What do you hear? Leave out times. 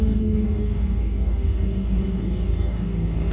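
Electric train running with a steady low rumble, its motor whine falling slowly in pitch as the train slows.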